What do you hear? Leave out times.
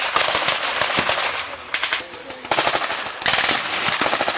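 Near-continuous blank gunfire in a mock battle: rapid machine-gun bursts mixed with single shots.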